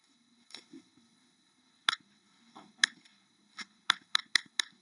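Computer mouse clicks: two single clicks about a second apart, then a quick run of five or six clicks near the end, about four a second.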